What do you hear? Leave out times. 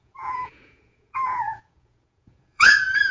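Three-week-old Samoyed puppy yelping and whining in a long run of short, high calls, each starting sharply and falling in pitch.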